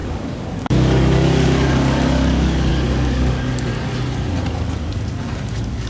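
A motor vehicle engine running close by, starting suddenly about half a second in and fading over the next few seconds, over steady street traffic noise.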